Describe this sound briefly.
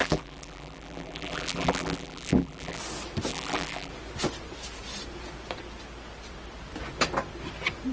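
Tarot cards being handled and laid down on a cloth-covered table: soft rustling and sliding, with a few sharp taps.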